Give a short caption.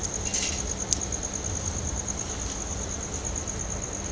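A cricket trilling steadily, a high, evenly pulsed chirring that never stops.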